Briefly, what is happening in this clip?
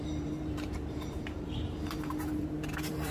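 Hands rubbing and pressing an adhesive-backed EVA foam deck sheet down onto a boat floor, with scattered rustles and light clicks from the sheet and its backing paper, over a faint steady hum.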